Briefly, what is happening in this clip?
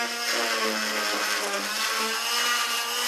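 Oscillating cast saw running and cutting through a fiberglass leg cast at the toe. Its whine dips and wavers in pitch while it cuts, holds steady.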